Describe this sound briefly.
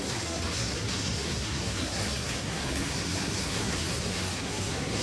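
Freight train of gondolas and covered hoppers rolling past at steady speed: a constant low rumble of steel wheels on rail, with scattered clicks as the wheels cross rail joints.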